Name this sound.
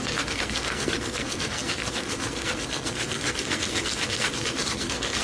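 shaving brush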